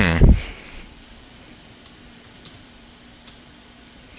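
A loud, brief thump in the first half second, then a few scattered, faint key clicks from typing on a computer keyboard.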